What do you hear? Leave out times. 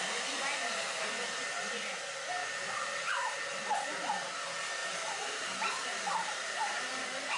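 Handheld hair dryer running steadily: a constant rush of blown air with a thin, steady whine in it.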